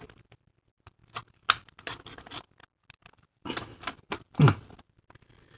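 Scattered light clicks and taps from a cordless drill being handled at a workbench, with a small cluster of clicks near the end.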